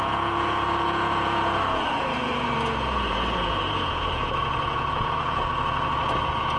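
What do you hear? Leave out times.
Treefarmer cable skidder's diesel engine running as the machine drives, its pitch rising and falling several times as the throttle is worked.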